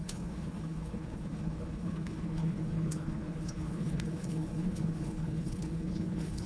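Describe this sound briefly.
Fish sizzling as it grills over briquette coals, with scattered sharp pops and clicks over a steady low hum.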